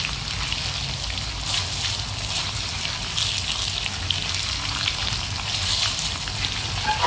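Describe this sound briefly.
Lemongrass-marinated pork cutlets sizzling as they shallow-fry in hot oil in a metal pan, with light clicks of wooden chopsticks turning them.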